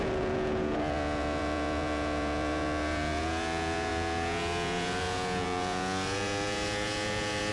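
Yamaha R1's crossplane inline-four engine at highway speed, heard from the rider's seat. It eases off at the start, then pulls with its pitch climbing slowly for several seconds before the throttle is rolled off again near the end.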